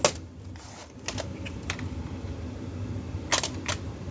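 Hand handling a plastic VHS clamshell case: about five sharp clicks and taps, the strongest near the start and a pair a little past halfway, over a low steady hum.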